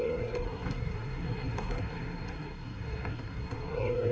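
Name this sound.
variometer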